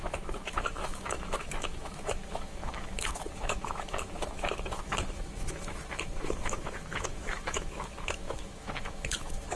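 Close-miked chewing of soft sausage-and-onion bread, a dense run of small mouth smacks and clicks.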